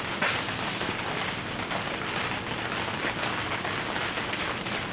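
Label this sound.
cricket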